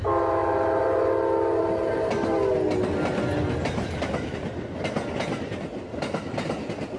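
An Amtrak diesel locomotive passes close by, sounding its multi-note horn for about three seconds, the chord dropping in pitch as it goes by. Then comes the rumble and irregular clacking of the double-deck passenger cars' wheels over the rails.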